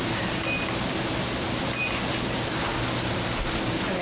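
Low steady room hum, with two brief faint high beeps about a second and a quarter apart.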